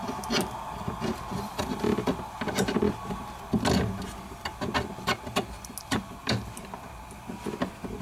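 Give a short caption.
Small metal pins and retaining clips being fitted into the plastic lock-cylinder plate of a BMW K1200LT top case: irregular clicks, taps and light knocks of metal on hard plastic.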